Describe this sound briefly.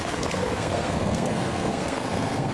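Heavy rain falling steadily.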